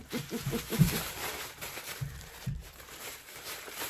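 Paper and a plastic gift bag crinkling and rustling as small items are taken out by hand.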